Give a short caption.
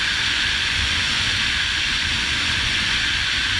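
Loud, steady wind rush over a helmet-camera microphone during a base-jump freefall.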